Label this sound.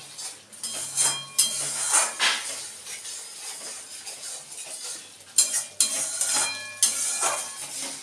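spatula in pan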